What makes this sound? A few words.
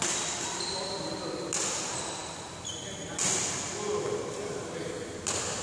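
badminton racket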